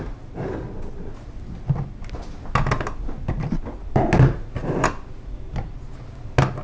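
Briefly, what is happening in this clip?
Plastic-cased ink stamp pads being set down one after another on a table: a dozen or so irregular clacks and knocks, some in quick pairs, with light handling and sliding in between.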